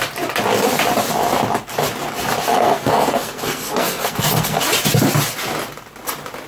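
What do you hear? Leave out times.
Hands unpacking a 3D printer kit: plastic-bagged parts rustling and clattering against the foam packing.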